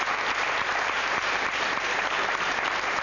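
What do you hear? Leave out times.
Audience applauding steadily, a dense even clapping that goes on throughout.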